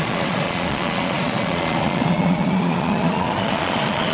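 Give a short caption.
Jet engines of a taxiing F/A-18 Super Hornet on an aircraft carrier's flight deck: a loud, steady rushing noise with a high whine that slides down in pitch.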